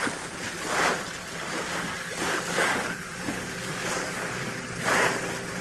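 Inflatable boat running over choppy sea: a steady low motor hum under the rush and slap of water against the hull, with several louder splashes as the bow hits the waves.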